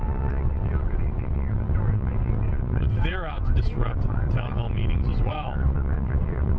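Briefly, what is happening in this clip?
Steady low road and engine rumble inside the cabin of a car moving at highway speed.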